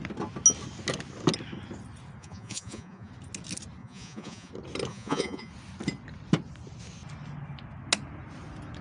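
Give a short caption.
A hammer striking a pin punch against a driveshaft U-joint, driving the old rusted bearing caps out of the yoke.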